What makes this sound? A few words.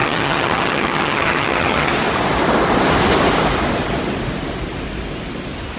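ocean waves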